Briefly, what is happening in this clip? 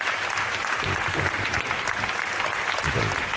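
Large audience applauding in a hall.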